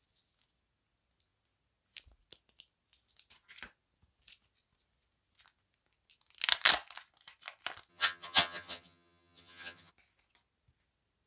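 Plastic film wrapping on a stack of photocards being torn open and crinkled: a loud crackly tearing about six and a half seconds in that lasts about two seconds, with a shorter burst a moment later. Before it, light taps and rustles of cards being handled.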